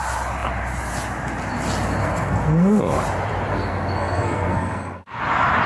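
A man's drawn-out "ooh", rising then falling in pitch, about halfway through, over a steady low rumble and hiss of outdoor background noise on a handheld phone microphone. The background cuts out for a moment near the end.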